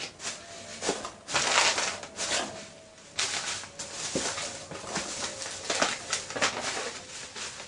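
Plastic packaging crinkling and rustling in irregular bursts as a circuit board is unpacked by hand, with a few light clicks.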